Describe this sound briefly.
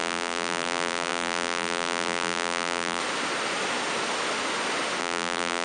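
Water released from a dam outlet, falling in a jet into the stilling basin and churning down the channel below: a steady, unbroken rush of white water.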